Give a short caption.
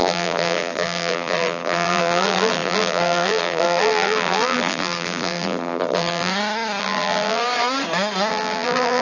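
HPI Baja 5T 1:5-scale RC car's 26cc two-stroke gasoline engine, fitted with a Jet-Pro tuned pipe, revving hard and constantly as the car is driven. Its pitch rises and falls with the throttle, dropping briefly to a low idle several times.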